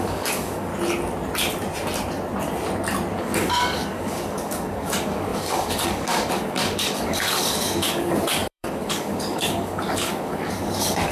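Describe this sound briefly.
Close-up eating sounds: chewing and wet lip smacks as chicken leg and rice are eaten by hand, with small clicks of fingers and food against plastic plates.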